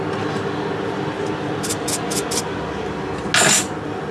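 Jeweller's bench work on a pendant clamped in a steel setting block: four light, quick metallic ticks about two seconds in, then one short, loud scrape-like burst over a steady low hum.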